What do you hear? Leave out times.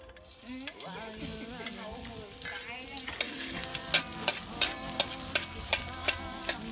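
Beef and water hyacinth being stir-fried in a pan: hot oil sizzling while a utensil stirs the food and strikes the pan in repeated sharp clacks.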